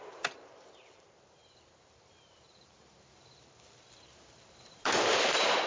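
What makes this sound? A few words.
rifle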